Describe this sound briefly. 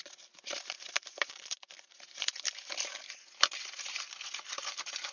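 A cardboard shipping box wrapped in packing tape being ripped and cut open by hand: irregular tearing, scraping and crinkling of tape and cardboard, with a few sharp knocks.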